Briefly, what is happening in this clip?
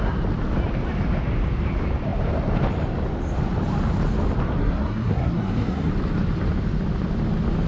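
Steady wind rush on the microphone of a Yamaha Aerox scooter riding along a road, with the scooter's engine and tyre noise running beneath it.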